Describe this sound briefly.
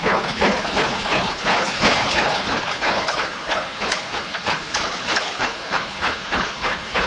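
GWR Castle Class 4-6-0 steam locomotive 4079 Pendennis Castle working toward the listener under power, with regular exhaust chuffs and hissing steam.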